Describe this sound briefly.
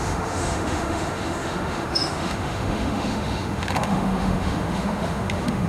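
Small birds chirping a few times in short high calls over a steady outdoor background that swells and fades.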